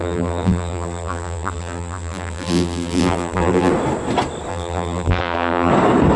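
Iron bar being laid into a coal forge fire, with light scattered clinks of metal on coal. About four and a half seconds in, a sudden steady rush of air starts as the forge's blast comes on and the fire flares.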